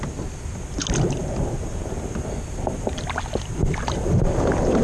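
A few sharp knocks and clicks of gear and handling against a plastic sit-on-top kayak, the loudest near the end, with a brief splash about a second in as a bass is let go into the water.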